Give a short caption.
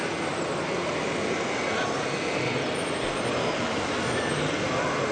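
Radio-controlled construction models working in a busy hall: a steady mechanical din, with a high electric motor whine that rises and falls a few times. Voices murmur underneath.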